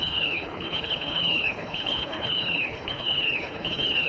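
A high whistled call repeated five times about a second apart, each a short flutter followed by a falling glide, over a steady low rumble.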